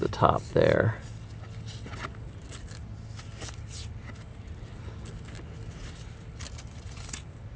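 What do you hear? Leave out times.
Parafilm grafting tape being peeled from its paper backing and stretched around a graft.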